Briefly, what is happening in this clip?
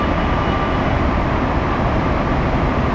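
Steady low rumble of a train running at a distance, slowly fading.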